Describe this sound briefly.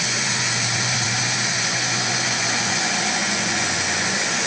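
Cordless drill running steadily under load, its bit boring into a painted metal sheet.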